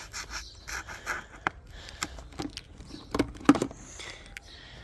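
A paint marker's felt tip rubbing and scratching across the hard plastic of a water gun, in short irregular strokes, with a few sharp knocks from handling, the loudest about three and a half seconds in.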